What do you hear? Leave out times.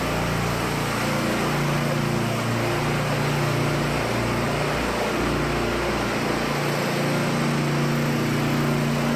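Small gasoline engine of a cart-mounted pressure washer running steadily under load, with the hiss of its high-pressure water spray hitting wet concrete.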